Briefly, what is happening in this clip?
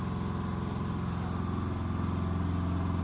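Self-loading concrete mixer's 3 kW motor running with a steady low hum while its hydraulic loading hopper is raised.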